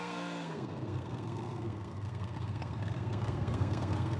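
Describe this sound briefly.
Modified small-block V8 of a 4x4 pulling truck at full throttle dragging the pulling sled.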